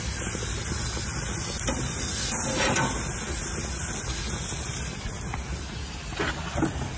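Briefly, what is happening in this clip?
Ribeye steaks sizzling on a gas grill, a steady hiss.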